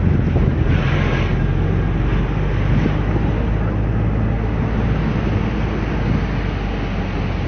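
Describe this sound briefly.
Wind noise on the microphone of a phone filming from a moving vehicle, over a steady low drone of engine and road noise.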